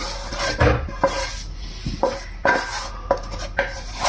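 A wooden spoon scraping sautéed onions out of a non-stick frying pan held over a steel pot, with about seven sharp, irregular knocks of spoon and pan against the cookware.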